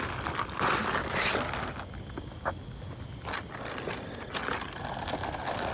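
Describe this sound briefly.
Clear plastic bag crinkling and rustling as hands open it and pull out a paper booklet.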